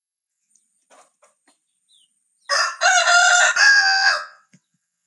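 Rooster crowing once, a loud cock-a-doodle-doo of about two seconds starting about two and a half seconds in.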